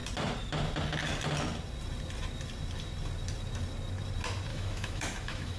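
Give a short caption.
Small metallic clicks and taps as steel bolts are picked up and set into the bolt holes of an automatic transmission valve body.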